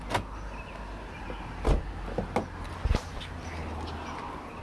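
Low steady outdoor rumble with a handful of short sharp knocks scattered through it, and no dog barking.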